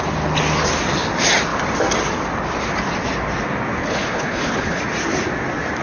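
Rustling and scuffing as someone moves over a debris-covered floor with a handheld camera, with two short clicks about one and one and a half seconds in.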